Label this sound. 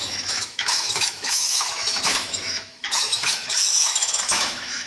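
weaving machine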